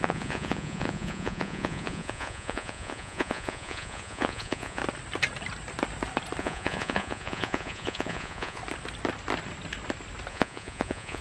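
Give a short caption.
Heavy rain falling on a camp shelter.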